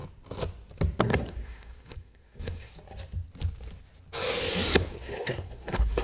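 Cardboard shipping carton being opened by hand: tape slit, flaps pulled apart and cardboard rubbing and scraping, with a loud rasping slide for under a second a little past the middle as the inner case box is drawn against the carton, then a dull thump about a second later.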